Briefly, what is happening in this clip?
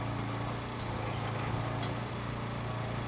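Engine running steadily at a constant speed.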